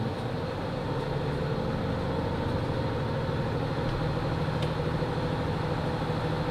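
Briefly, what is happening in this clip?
KiHa 40 diesel railcar pulling away under power.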